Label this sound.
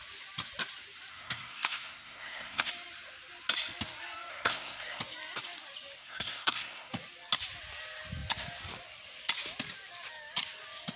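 hoe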